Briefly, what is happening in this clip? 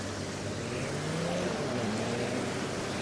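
Small waves washing onto the beach with a steady rush.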